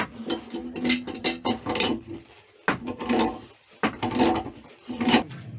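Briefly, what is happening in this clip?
Pipe wrench gripping and turning a corroded brass pipe coupling, a series of sharp metallic clicks and scraping as the seized fitting is worked loose.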